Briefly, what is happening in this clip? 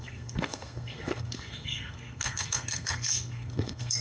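Hunter Beacon Hill ceiling fan running with a low steady hum, under irregular clicks and rustling.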